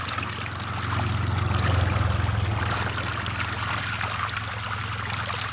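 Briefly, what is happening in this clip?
A dense school of sarpunti barbs thrashing and jostling at the water's surface: a continuous crackle of many small splashes.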